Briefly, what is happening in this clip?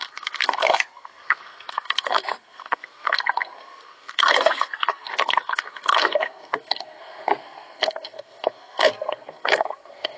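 Water splashing and sloshing in irregular strokes, with gurgling, from a person swimming.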